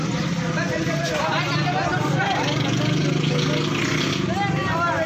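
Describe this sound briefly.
Several men talking over one another, with a steady low hum beneath the voices.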